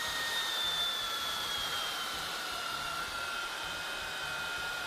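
V-Scan 300 cordless vacuum cleaner running, its motor whine sliding slowly down in pitch as auto mode lowers the suction once the debris has been picked up.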